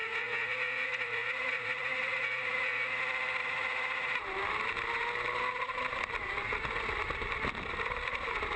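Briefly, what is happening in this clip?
Carcross buggy's engine heard from onboard.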